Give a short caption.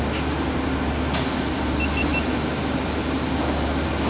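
Laser engraving machines running: a steady low hum and whir of machinery and air handling, with a few faint clicks scattered through.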